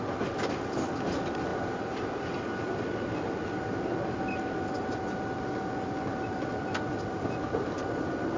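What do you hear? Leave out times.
Train running over the track, heard from the front cab: a steady rolling rumble with a faint steady whine.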